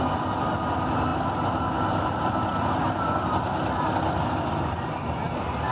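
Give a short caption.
Steady rumble of drag-racing cars idling at the dragstrip's staging lanes, with no launch or run down the track.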